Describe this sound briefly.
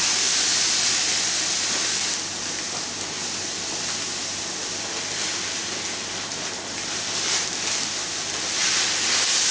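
Dry cereal grits poured from a plastic bag into a bucket of water, a hissing, rain-like patter that swells in three long pours.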